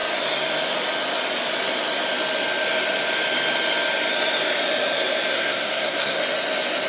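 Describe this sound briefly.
Handheld heat gun running steadily, its fan blowing a constant rush of air with a thin, steady high whine on top, as it heats the edges of an iPod Touch's screen to loosen it.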